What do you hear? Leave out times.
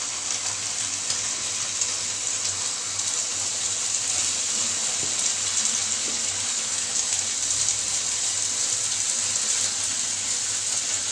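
Square pieces of maida dough deep-frying in hot coconut oil: a steady sizzle with fine crackling.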